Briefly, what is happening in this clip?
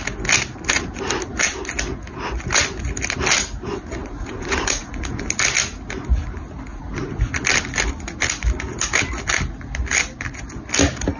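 Yulong V2 Magnetic stickerless 3x3 speedcube being turned by hand, its plastic layers clicking sharply in quick, irregular clusters.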